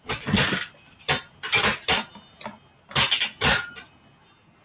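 Metal home gymnastics bar knocking and rattling in several short bursts as someone jumps up, grabs it and pulls up onto it.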